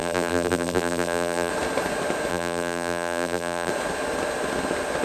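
A steady hiss with a faint constant hum, broken by a few faint crackles from polystyrene beads and a fire starter burning in a wire strainer.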